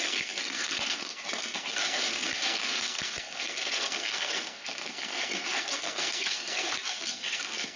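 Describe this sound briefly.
Inflated latex modelling balloons squeaking and rubbing against each other as a long balloon is twisted and wrapped around the balloon bubbles, a steady rubbery rustle full of sharp little squeaks and clicks.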